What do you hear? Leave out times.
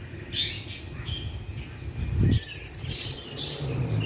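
Many small birds chirping and twittering in the trees, a dense chatter of short high calls with a few rising whistles.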